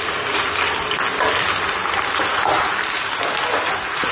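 Penne with beef mince sizzling in a frying pan as it is stirred and tossed, with a few light knocks and scrapes of the stirring utensil.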